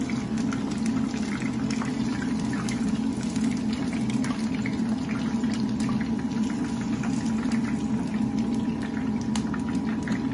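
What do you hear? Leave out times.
Chicken pieces deep-frying in a pan of hot oil: a steady sizzle dense with small crackles.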